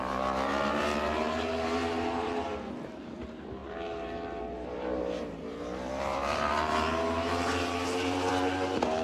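Racing motorcycle engines at high revs on the track, the engine note climbing, falling away twice and climbing again as the bikes accelerate.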